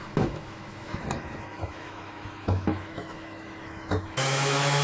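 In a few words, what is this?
orbital sander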